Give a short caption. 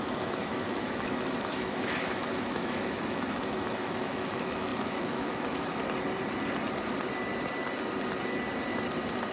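Robotic welding machine arc-welding a tube-to-tube joint: a steady hiss of the arc with a low machine hum, and a faint high whistle that comes and goes.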